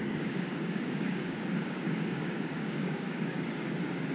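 Steady low rumble of outdoor background noise with no distinct events; the deepest part of the hum drops away about half a second in.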